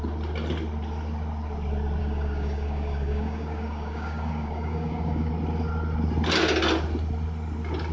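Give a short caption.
Hyundai tracked excavator's diesel engine running steadily as it works, with several sharp knocks.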